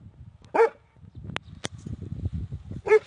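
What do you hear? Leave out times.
A dog barking: four short single barks.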